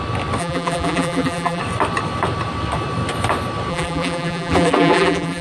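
Light clicks and taps of wire leads and a screwdriver being handled at control-relay terminals, over a steady low background rumble. A short cluster of louder clacks comes near the end.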